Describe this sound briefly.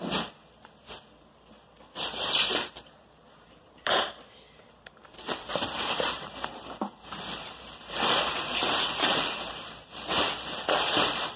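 Clear plastic stretch wrap crackling and rustling in irregular bursts as it is pulled off the roll and wound around a large wooden birdhouse.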